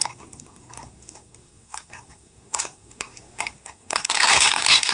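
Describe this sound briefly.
Dry soap balls crushed and squeezed in the hands, crumbling into foamy soap.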